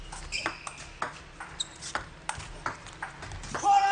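Table tennis rally: the celluloid ball knocks off rackets and the table in an irregular run of sharp clicks, about two or three a second. A few brief high squeaks, from shoes on the court floor, come in between.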